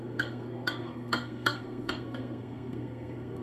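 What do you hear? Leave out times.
Metal fork and knife clicking against a plate while cutting through a soft soufflé pancake.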